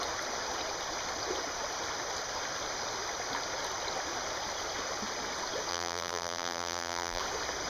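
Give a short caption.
Shallow river current running over rocks, a steady rushing and trickling of water.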